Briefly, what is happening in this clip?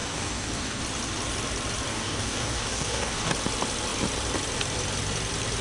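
Subaru Legacy B4 2.5i's 2.5-litre horizontally opposed (boxer) four-cylinder engine idling steadily, heard from beside the open engine bay.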